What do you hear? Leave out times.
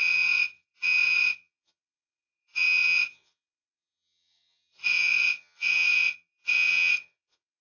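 Gentex Commander 3 fire alarm horn sounding the temporal-3 evacuation pattern: groups of three loud, high-pitched blasts with a pause after each group, switched by a relay simulating the Gentex sync protocol, with faint relay clicks.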